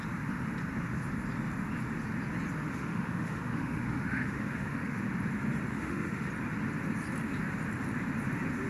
Av. de lEsplanade, Montréal, QC, Canada - Busy park on an evening
Park Jeanne Meance, Zoom MH-6 and Nw-410 Stereo XY
Québec, Canada, 24 August 2021